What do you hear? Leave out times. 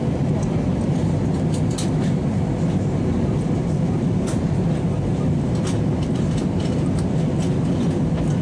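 Airbus A320 cabin noise on final approach: the steady rumble of the engines and rushing air, heard inside the cabin, with faint scattered clicks and rattles.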